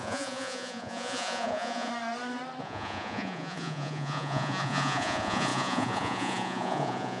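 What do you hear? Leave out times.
Rally car engines at a bend.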